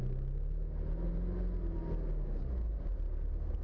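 Off-road vehicle's engine running while under way, its pitch dipping slightly early on and then holding steady, over a constant low rumble.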